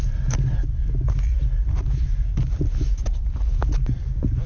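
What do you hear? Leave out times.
Footsteps, scuffs and clinking gear of a hiker scrambling up a steep root-covered trail, heard close on a body-worn action camera, over a steady low rumble of wind and handling noise.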